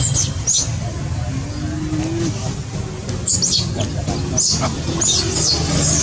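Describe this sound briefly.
Baby monkey squeaking.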